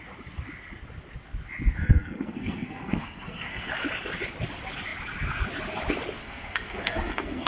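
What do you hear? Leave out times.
Rough sea water splashing and churning against a stone sea wall, a continuous irregular wash, with several low thumps.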